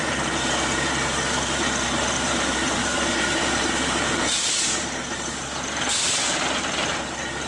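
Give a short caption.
Truck-mounted borewell drilling rig running steadily under load, its engine and air compressor droning while air-blown water and rock cuttings gush out of the bore around the drill rod. The gush is the water flow the bore has struck.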